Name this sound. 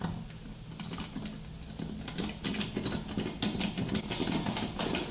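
screwdriver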